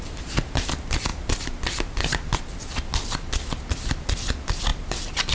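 Tarot cards being shuffled by hand: a quick, irregular run of card flicks and slaps starting about half a second in.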